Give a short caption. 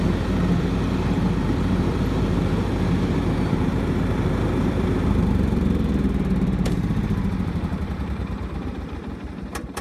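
Riding lawn mower engine running steadily.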